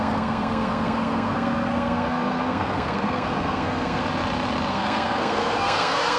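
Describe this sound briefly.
Twin-turbocharged drag-racing Mustang engines.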